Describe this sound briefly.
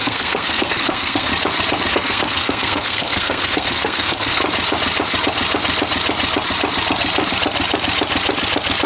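A 6 hp Briggs & Stratton OHV engine with a heavy flywheel, an atmospheric intake valve and a muffler, spun by hand at its flywheel: a few short bursts as it turns over.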